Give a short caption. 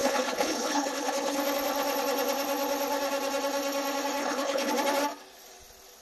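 WEISAN WM210F400 bench metal lathe running steadily at around 300 rpm, an even mechanical whine of its motor and spindle drive.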